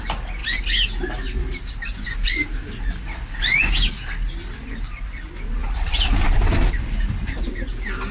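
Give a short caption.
Caged canary giving short, scattered chirps.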